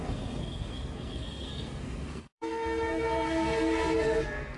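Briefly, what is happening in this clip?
A steady rush of outdoor noise.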